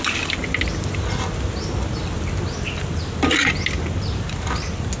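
A metal spatula scrapes and clinks against a wok of stir-fried chicken and eggplant, with a few sharp clicks early and one louder scrape about three and a half seconds in. Small birds chirp faintly throughout.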